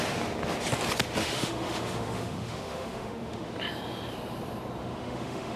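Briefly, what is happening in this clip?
A truck's diesel engine running, heard from inside the cab as the truck rolls slowly and turns: a steady low hum under a noisy rush.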